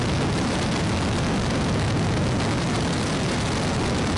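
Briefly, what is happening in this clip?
Wind buffeting a camera microphone, boosted until the audio is heavily clipped and distorted: a loud, steady rushing noise with no letup.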